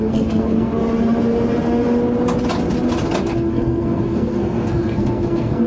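Historic tram running on its rails, heard from the driver's cab: a steady motor whine over the rumble of the wheels, its pitch dropping to a new steady tone about halfway through, with a short run of clicks and knocks from the wheels at about the same point.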